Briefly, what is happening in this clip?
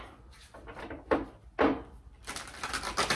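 A tarot deck shuffled by hand: an irregular run of papery swishes and slaps of cards.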